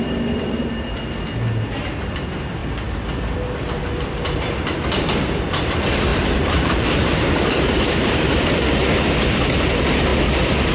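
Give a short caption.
An R142 subway train (New York City Transit 4 train) running into an elevated station on open steel track.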